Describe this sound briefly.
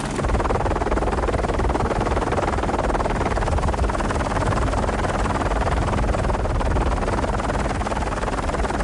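Steady drone of a helicopter with rushing wind, holding a few steady low tones.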